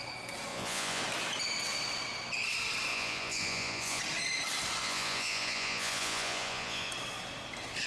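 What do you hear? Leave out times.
Badminton rally on an indoor court: sports shoes squeak again and again on the court floor as the players move, with sharp racket strikes on the shuttlecock, in a large echoing hall.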